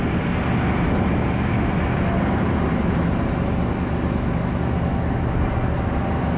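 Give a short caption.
Side-by-side utility vehicle's engine running steadily as it drives slowly over rough grass ground.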